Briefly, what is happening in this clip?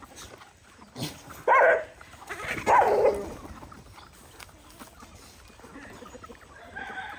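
Chickens clucking in short, scattered calls, with a few louder calls spread among them over a quiet background.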